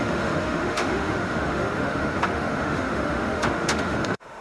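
Rain falling on a pickup truck, heard from inside the cab with the defogger fan running: a steady hiss with a few sharp ticks of drops striking the glass and roof. Near the end the sound cuts off abruptly to a quieter background.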